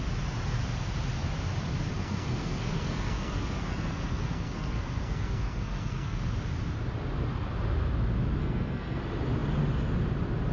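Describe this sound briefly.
Steady city road traffic: engines and tyres running past in a continuous low rumble.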